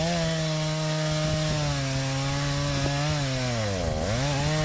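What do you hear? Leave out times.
Stihl MS 231 two-stroke chainsaw cutting through spruce under load, its engine pitch wavering up and down as the chain bites into the wood.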